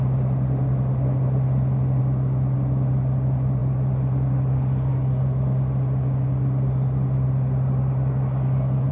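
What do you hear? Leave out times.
City bus engine running at an unchanging pitch, a steady drone with an even rumble, heard from inside the passenger cabin.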